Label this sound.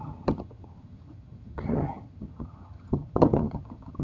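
kayak gear handling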